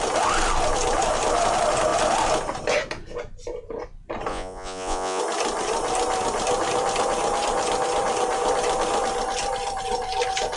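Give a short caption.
Electric sewing machine stitching through card.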